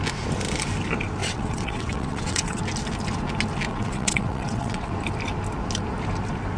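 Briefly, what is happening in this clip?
A man chewing food with wet mouth noises and lip smacks, with scattered small clicks and scrapes of a plastic fork against a foam takeout tray, over the steady low hum of a car cabin.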